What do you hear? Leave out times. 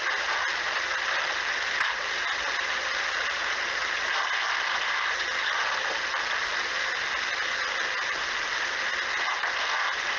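Steady hiss of an amplified voice-recorder recording, with scattered faint clicks and a few brief louder noises.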